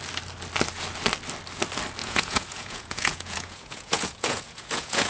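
Clear plastic shipping wrap crinkling and tearing in irregular bursts as it is slit with a knife and pulled apart by hand.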